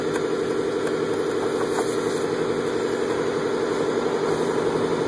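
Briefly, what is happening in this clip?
A steady motor hum, even in pitch, with a couple of light clicks.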